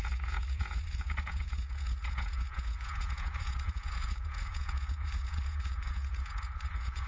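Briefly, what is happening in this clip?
Mango velomobile rolling along a paved bike path: a steady low rumble of wind and road noise, with a flickering higher hiss and rattle over it.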